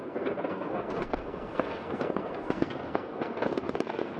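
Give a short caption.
Many fireworks and firecrackers going off at once, a dense unbroken crackle of overlapping bangs and pops that holds steady throughout.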